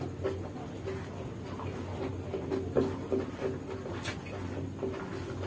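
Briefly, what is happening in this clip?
Close-up eating sounds: a man chewing with wet mouth smacks and clicks, his hand working chicken noodles on a banana leaf. The clicks come irregularly.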